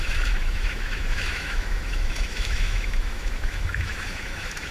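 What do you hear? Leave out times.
Choppy sea water sloshing and splashing against a sea kayak's hull as it is paddled, with irregular low rumbles of wind on the microphone.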